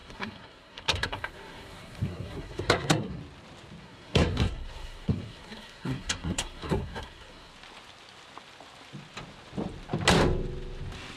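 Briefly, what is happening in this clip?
Steady rain.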